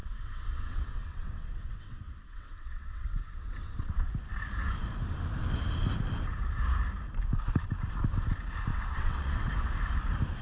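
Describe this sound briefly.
Wind rushing over the microphone of a skier moving downhill, a steady low rumble. A shifting hiss and scrape from skis sliding and turning on groomed snow rises and falls through it.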